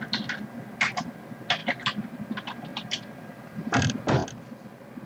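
Someone typing on a computer keyboard: scattered keystroke clicks in short runs, with two louder knocks about three and a half seconds in.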